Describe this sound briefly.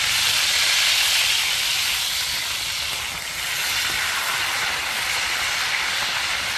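A large coil of homemade sausage frying in a pan over an open fire, sizzling steadily.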